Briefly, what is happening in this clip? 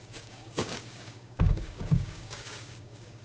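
Shrink-wrap plastic being torn and peeled off boxed trading-card cases, crackling and rustling in irregular bursts, with occasional knocks as the boxes are handled.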